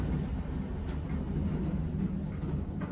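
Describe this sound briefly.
Otis traction elevator ride.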